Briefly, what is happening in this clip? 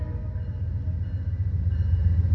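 Amtrak GE P40DC diesel locomotive approaching: its air horn sounds a series of blasts, several notes at once.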